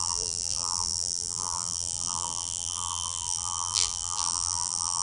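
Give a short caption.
Outdoor insects trilling steadily at a high pitch.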